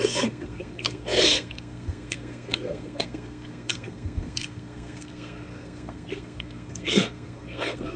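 A person eating gamjatang (Korean pork bone soup): chewing and biting, with scattered sharp clicks and louder mouth noises about a second in and again about six and a half seconds in.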